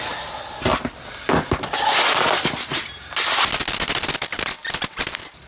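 Ice skimmer scooping and knocking slush and ice chips in a freshly drilled ice-fishing hole: a run of sharp knocks and scrapes, turning into a rapid clatter past the middle.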